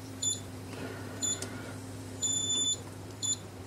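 RusGuard R-10 EHT reader-controller's buzzer beeping in response to a card held to it in programming mode, as the card is registered as the master card. A short beep, another about a second later, a longer beep around two and a half seconds in, then a short beep near the end, over a faint steady hum.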